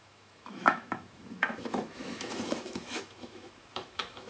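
Hard plastic parts handled and set down on a tabletop: irregular clicks, taps and clattering from about half a second in, with a few sharper taps near the start and again near the end.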